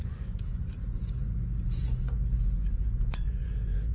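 Light metallic ticks and taps of brake pad hardware clips being handled and fitted into a caliper bracket, with one sharp click a little past three seconds in. Under them runs a steady low hum.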